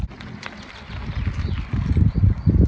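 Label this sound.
wind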